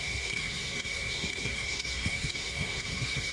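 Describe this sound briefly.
Steady background hiss and hum with a constant high-pitched whine, the noise floor of the recording between spoken lines.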